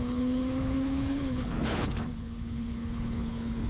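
Sport bike engine running at a steady pitch while riding, climbing slowly and then dropping slightly about one and a half seconds in, over a constant rush of wind on the microphone. There is a brief whoosh about two seconds in.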